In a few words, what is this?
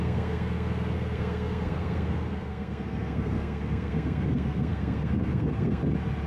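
boat engine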